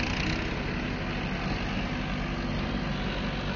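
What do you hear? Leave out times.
Sonalika DI 750 tractor's diesel engine running steadily as it pulls a trolley loaded with soil.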